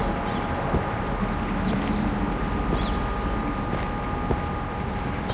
Multiple sounds, footsteps, fountain, helicopter
multiple, random